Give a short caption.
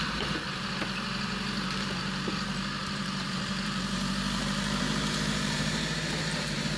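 Remote-control toy bulldozer running steadily, its small electric motors driving the tracks as it pushes loose soil with its blade.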